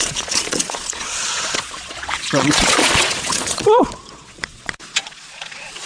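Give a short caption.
Water splashing and sloshing against a plastic kayak hull as a Murray cod is handled and released over the side.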